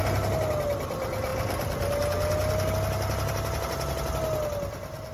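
A low engine rumble, with a thin tone drifting slowly up and down above it that fades out near the end.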